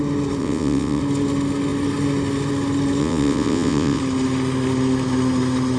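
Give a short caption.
New Holland self-propelled forage harvester chopping standing corn for silage, its engine and cutterhead running as a steady, loud hum under load.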